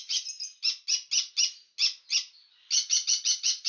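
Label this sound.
conure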